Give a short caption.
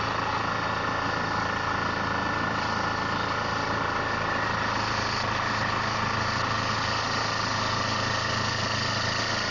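2004 Carlton SP4012 stump grinder's engine running steadily, its cutter wheel down in the ground-up stump hole.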